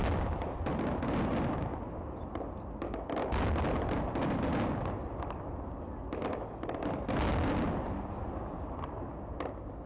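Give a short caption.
Fireworks display: a continuous barrage of aerial shells bursting, with booms overlapping one another and crackle in between.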